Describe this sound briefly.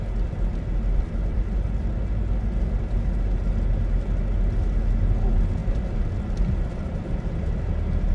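Car cabin noise while driving on a snow-covered street.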